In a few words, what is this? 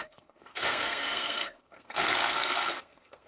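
drill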